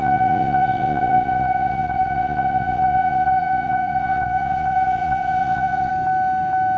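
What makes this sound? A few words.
crossing alarm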